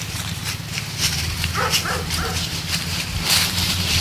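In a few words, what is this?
dog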